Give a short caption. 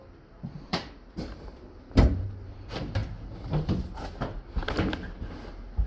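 Doors of a passenger railway carriage being handled, opened and shut.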